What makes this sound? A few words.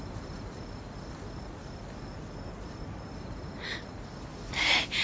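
room tone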